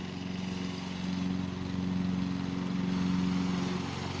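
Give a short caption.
Walk-behind lawn mower's small engine running steadily while it cuts grass.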